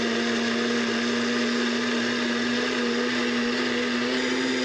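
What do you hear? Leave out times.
Countertop blender motor running at full speed, puréeing cucumber slices, coconut milk and coriander into a smooth soup.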